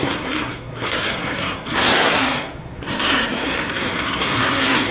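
Die-cast toy engine and tender pushed by hand along a plastic toy train track, its wheels rolling on the track in several stretches with short breaks, loudest about two seconds in.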